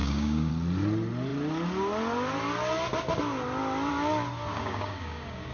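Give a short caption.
Supercar engines pulling away.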